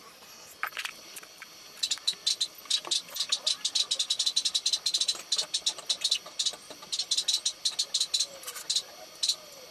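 Ratchet wrench clicking in quick runs that stop and start, as the bolts holding a steel window grill to the wall are tightened.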